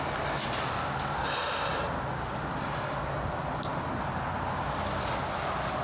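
A person's breath near the microphone, one soft exhale about one and a half seconds in, over a faint steady outdoor background. A brief low bump just after the start, likely from handling the camera.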